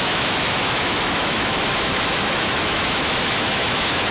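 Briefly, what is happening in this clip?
Steady rushing airflow noise on the microphone of a camcorder mounted on a flying RC aircraft, with a faint steady whine from its motor and propeller underneath.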